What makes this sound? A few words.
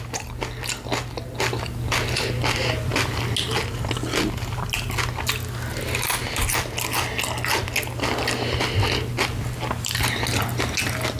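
chewing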